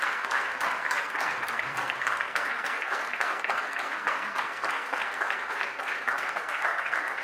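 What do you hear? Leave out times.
Audience applauding.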